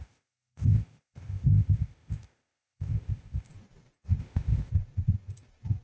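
Dull, low thumps and taps in quick, irregular clusters: mouse clicks and desk knocks picked up by the microphone as a number is keyed into an on-screen calculator.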